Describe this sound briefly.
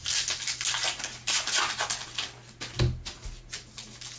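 A plastic trading-card pack wrapper being torn open and crinkled by hand, with irregular crackling throughout.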